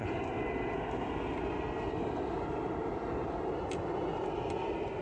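Steady wind rushing on an action camera's microphone out on open water, with a few faint clicks about two-thirds of the way through.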